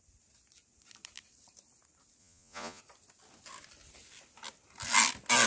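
Rustling and scraping of dry grass and tilled soil as the yoked oxen and wooden plough move past at close range, with faint clicks and two louder rustles near the end.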